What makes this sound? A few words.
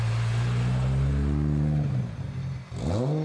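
car exhaust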